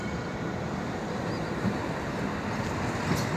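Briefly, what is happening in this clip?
Steady street and rail traffic rumble beside a Hong Kong Light Rail line.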